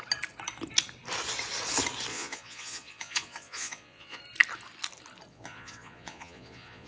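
Close-up eating sounds: a long slurp of hand-pulled noodles about a second in, with sharp clicks of wooden chopsticks against a porcelain bowl and mouth sounds before and after. It grows quieter near the end.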